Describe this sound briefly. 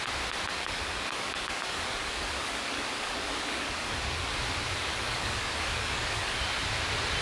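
A metal spoon clinking and scraping around a stainless steel camp cup as cocoa powder is stirred into hot water.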